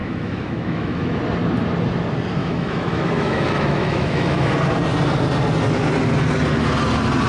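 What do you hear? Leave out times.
Military fixed-wing aircraft flying past.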